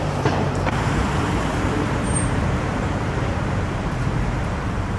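Steady street traffic hum, an even low rumble with a couple of faint clicks about half a second and a second in.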